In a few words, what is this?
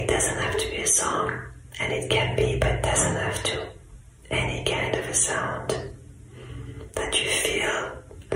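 whispering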